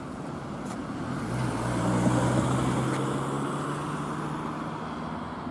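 A motor vehicle passing on the road: a steady engine hum and tyre noise that grow louder, peak about halfway through, and fade away.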